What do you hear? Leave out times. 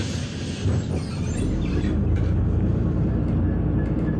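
Inside a MAZ-105 articulated city bus.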